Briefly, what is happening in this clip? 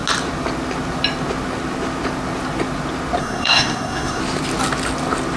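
Close-miked eating of a flaky puff-pastry apple pie.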